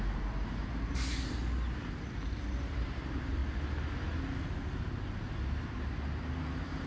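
Steady low rumble of road traffic and wind buffeting the microphone, with two short sharp hisses, one about a second in and one near the end.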